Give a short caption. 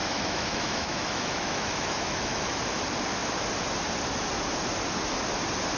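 Iguazu Falls: the water of the falls pouring over the brink, a loud, steady rushing noise.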